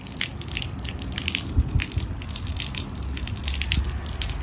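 Old half-round plastic gutter stop end being prised off, crackling and scraping in a run of irregular sharp clicks, as water spills out of the opened gutter end.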